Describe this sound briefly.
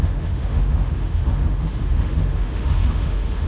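Motorboat underway: a steady low engine rumble mixed with wind and water noise.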